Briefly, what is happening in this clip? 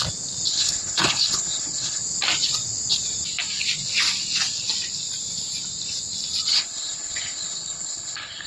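Steady high-pitched insect chorus, with scattered clicks and rustles throughout.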